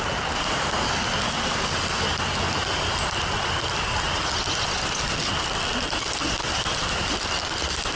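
Small tinder fire of birch bark, dry grass and twigs catching and crackling, with sharp pops that come more often over the second half, over a steady rushing background noise.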